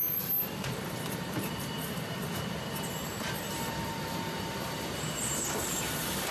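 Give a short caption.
New Way rear loader garbage truck working its hydraulic packer.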